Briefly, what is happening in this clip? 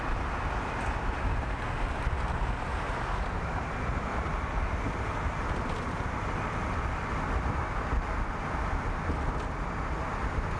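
Wind and road noise in an open-top 1990 Mazda Miata cruising at speed, a loud, steady rush over the microphone.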